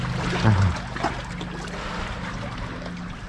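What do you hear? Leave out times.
Reservoir water lapping and trickling against shoreline boulders, under a steady low hum.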